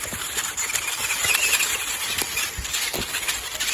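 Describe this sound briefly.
RC rock crawler driving over loose stones, its tyres crunching and clattering the rocks in irregular bursts.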